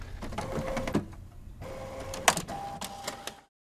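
Desktop printer running: motor whirs at two pitches broken by clicks, with one sharp click about two and a half seconds in. It stops just before the end.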